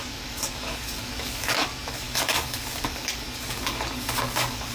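Scissors cutting and plastic wrapping crinkling as a toy box is unwrapped: scattered short snips and rustles, the loudest about two seconds in.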